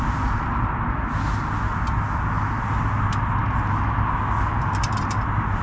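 Steady drone of road traffic circulating on a nearby roundabout, tyre noise with a low rumble underneath. A few light clicks of camping kit being handled, with a quick cluster about five seconds in as a small cooking pot is picked up.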